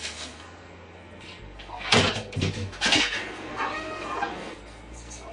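Plastic bottles, bags and other household clutter rustle and knock as they are handled and moved, with several sharp knocks. About three and a half seconds in comes one drawn-out call that rises and falls in pitch: a cat meowing.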